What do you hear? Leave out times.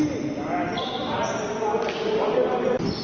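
Basketball sneakers squeaking on a hardwood gym floor in many short, high-pitched squeaks, with the ball bouncing and players' voices echoing in a large hall.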